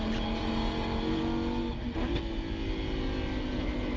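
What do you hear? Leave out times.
Lamborghini Huracán's V10 heard from inside the cabin, pulling hard on track.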